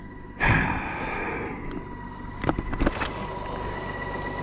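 Horn of a motorcycle lying on its side, held down as one steady tone for about four seconds, with two sharp knocks partway through.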